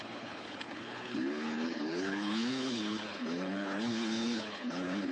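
Dirt bike engine under racing throttle, its pitch rising and falling several times as the revs climb and drop.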